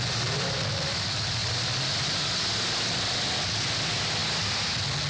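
Engines of several battered full-size demolition derby cars running loud and steady, with some revving as the cars push against each other.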